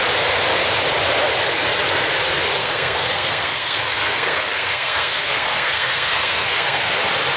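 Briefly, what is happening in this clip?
Loud, steady roar of aircraft engines: an Airbus A380's jet engines as it lands and rolls out, together with an Airbus A400M's four turboprops flying its display.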